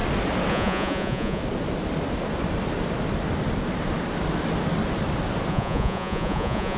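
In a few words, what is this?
ocean surf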